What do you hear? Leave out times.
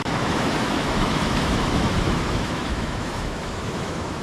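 Rough North Sea surf breaking on a rocky shore, with wind buffeting the microphone.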